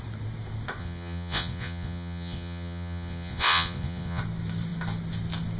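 A few light clicks, then one sharp clack about three and a half seconds in, as the lower receiver of an Akdal MKA 1919 shotgun is fitted back onto the upper.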